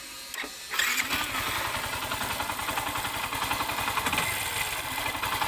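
Yamaha FZ-S V3's single-cylinder engine starting about half a second in, then idling with a steady, rapid beat and a 'tok tok' knock, which the mechanic blames on a cut oil seal inside the clutch leaving the engine short of oil.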